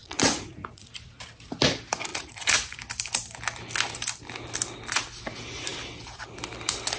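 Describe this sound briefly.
Plastic wrapping on a toy surprise ball being cut, torn and crinkled.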